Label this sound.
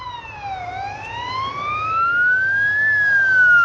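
siren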